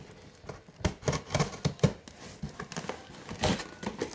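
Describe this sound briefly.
A cardboard shipping box being opened by hand: packing paper crinkling and crumpling.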